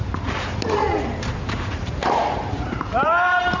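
Tennis balls struck with rackets in a clay-court rally: two sharp hits about a second and a half apart, each followed by a short grunt. Near the end a loud shouted voice.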